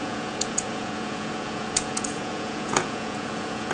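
Flush-cut side cutters snipping the wire leads of a voltage regulator soldered into a circuit board: a few short, sharp clicks, the loudest about two and three seconds in, over a steady low hum.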